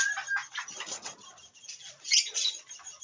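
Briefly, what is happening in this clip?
Budgerigars chattering and chirping in a mixed flock, with many quick clicks and taps of beaks pecking at the spinach.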